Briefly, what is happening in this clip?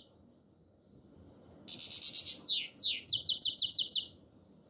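Black-headed European goldfinch singing its 'chir-chir' phrase over and over.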